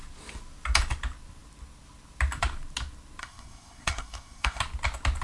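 Computer keyboard being typed on in short bursts of keystrokes, with pauses between the groups.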